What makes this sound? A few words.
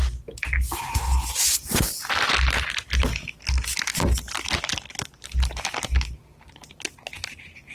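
plastic bag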